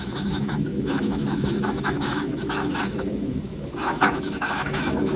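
Stick of charcoal scratching across sketchbook paper in quick, repeated shading strokes, faint and scratchy.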